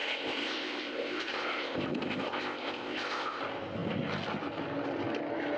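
Steady vehicle and traffic noise with a low engine hum, picked up by the camera mounted on the handlebars of a crashed motorcycle.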